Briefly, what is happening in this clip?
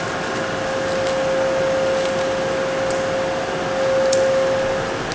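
Steady machine-shop hum with a constant mid-pitched whine.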